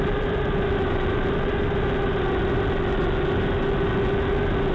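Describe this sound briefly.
Brushless motors and four-bladed props of a 2.5-inch FPV quadcopter (Xing 1404 4500kv motors) buzzing in flight, heard through the video transmitter's built-in microphone on the quad itself. The sound is loud and lo-fi, a steady whine whose pitch wavers slightly with throttle over a constant rush.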